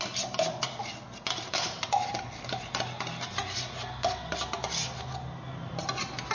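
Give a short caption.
A metal spoon scraping and clinking against the inside of an opened tin of sweetened condensed milk, scraping the tin clean. It is a quick, uneven run of scrapes and taps, with a couple of brief pauses.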